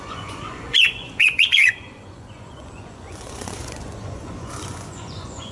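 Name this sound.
bulbul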